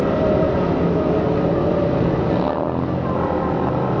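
Motorcycle engines running steadily in a large pack of sport bikes, heard from one of the bikes, with rushing wind on top. About two and a half seconds in the sound eases off slightly, then picks back up.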